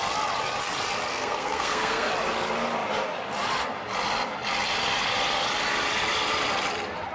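Engines of several demolition derby cars running and revving, a loud, rough and continuous noise that turns duller abruptly near the end.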